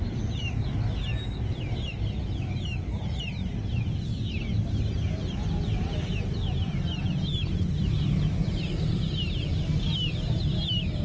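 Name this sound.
bird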